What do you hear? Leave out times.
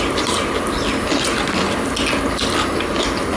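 Close-miked eating noises of people eating rice and chicken curry by hand: frequent small smacks, chews and clicks.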